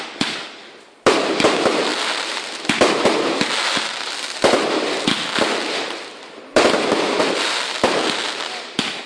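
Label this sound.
fireworks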